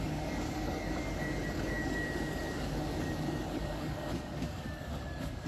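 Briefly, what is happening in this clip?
Two TEM18 diesel shunting locomotives hauling a freight train, their engines rumbling louder as they approach.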